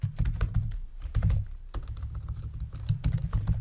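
Computer keyboard typing: a quick, irregular run of keystrokes starting about a third of half a second in, each with a soft thump beneath the click.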